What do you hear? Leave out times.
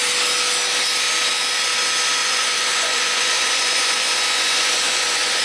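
Handheld electric rotary tool running at high speed with a steady whine.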